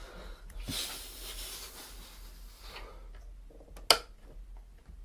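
Small clicks and taps of the Operation game's metal tweezers working at a piece in the plastic board, with one sharp click a little after four seconds. Before the clicks, about a second in, comes a soft hiss lasting a couple of seconds.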